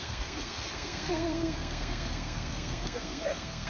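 Jeep Wrangler Unlimited Rubicon's engine running low and steady as it crawls slowly over uneven ground, with faint voices in the background.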